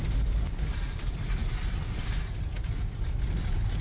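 Big RV driving along a gravel forest road: a steady low rumble of engine and tyres on gravel.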